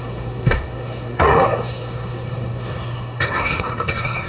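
Kitchen clatter: a light knock, then a louder clunk with a short ring about one and a half seconds in, then a run of quick light clinks of a utensil whisking in a bowl, mixing an egg-yolk and oil salad dressing.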